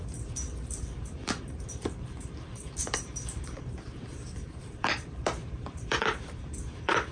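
Small silicone pop-it fidget toy having its bubbles pushed through, giving scattered soft pops, with a handful of louder, sharper pops about five to seven seconds in.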